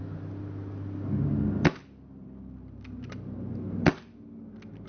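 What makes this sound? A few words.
paintball pistol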